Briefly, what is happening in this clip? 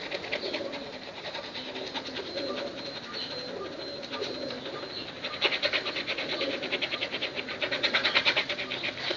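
Paintbrush dabbing and scrubbing thick, clumped paint onto a canvas board in quick strokes.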